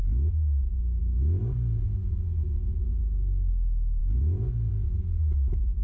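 1997 Rover Mini Cooper MPI's 1275 cc A-series four-cylinder engine heard at the tailpipe, idling with a few throttle blips, the revs rising and falling back, the biggest about one and a half and four and a half seconds in.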